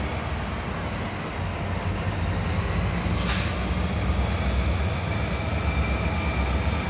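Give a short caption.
A freight train passing close.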